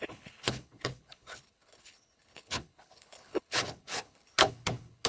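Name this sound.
knocking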